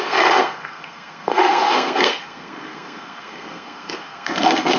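Drywall knife scraping joint compound in a mud pan: three separate scrapes a second or two apart, the second ending in a sharp click.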